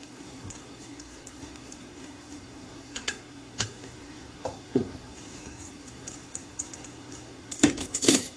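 Scattered light metallic clicks and taps of a small screwdriver and tiny camera parts being handled while a screw and spring are taken off a film camera's top mechanism. They come singly through the middle and in a quick cluster near the end, over a steady low hum.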